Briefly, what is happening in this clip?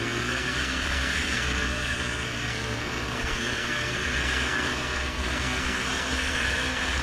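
Sport motorcycle engine: a short rev blip while stopped.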